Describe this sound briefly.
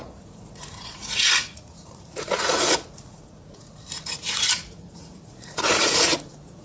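Steel mason's trowel scraping and knocking against mortar and concrete block.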